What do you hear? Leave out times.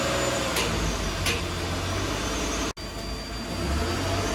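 1992 GMC Sonoma's 4.3-litre V6 running just after being jump-started.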